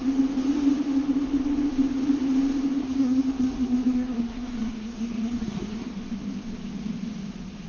Soundscapes > Nature
Singing electricity cables #2
Intense wind rushing through electricity cables, high up on wooden electricity poles, along with some rustling of leaves from nearby trees, creates an eerie, otherworldly effect. The resulting sound, with its many overtones and varying intensity, brings to mind deserted, misty, haunted landscapes.